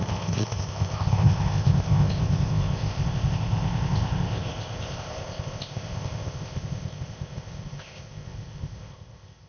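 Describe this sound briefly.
Suzuki Gixxer 155's single-cylinder engine running as the bike rolls slowly, with wind on the microphone.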